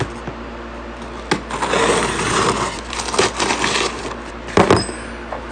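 A folding knife with a broken back spring and a loose blade slitting packing tape on a cardboard box, with a rasping cut about two seconds in. Sharp clicks and knocks of the knife against the box run through it, the loudest near the end.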